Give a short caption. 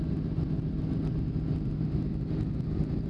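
Jet airliner engines heard from inside the cabin during the climb after takeoff: a steady low drone.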